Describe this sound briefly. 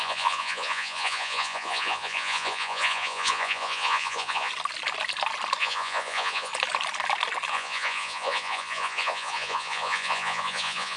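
Shallow stream trickling and babbling steadily over rocks.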